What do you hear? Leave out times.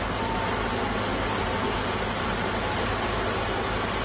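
Rotary piling rig running steadily while its toothed drilling bucket works in a slurry-filled bored-pile hole: a constant, unbroken machine noise with no pauses or changes.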